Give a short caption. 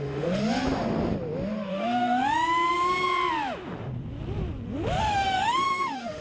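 FPV quadcopter's electric motors whining.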